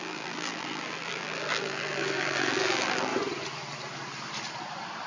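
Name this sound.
engine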